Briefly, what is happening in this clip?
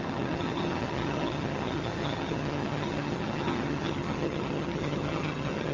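Gauze bandage bleaching machine running, its electric motor and belt-and-pulley drive turning the rollers. It makes a steady, loud mechanical rumble and rattle with faint high tones over it.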